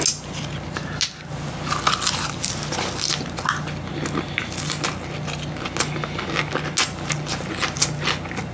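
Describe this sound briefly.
A man chewing and biting food close to the microphone: wet mouth clicks and smacks.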